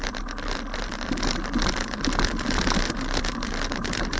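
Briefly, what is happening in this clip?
A few scattered clicks.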